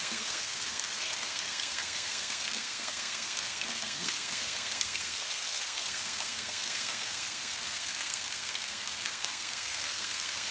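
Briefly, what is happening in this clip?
Rain mixed with small hail falling on pavement, lawn and foliage: a steady hiss dotted with scattered sharp ticks.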